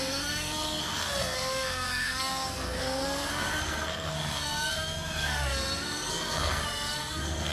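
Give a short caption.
Radio-controlled model helicopter in flight, its engine and rotor running steadily, the pitch rising and falling again and again as it is flown through manoeuvres.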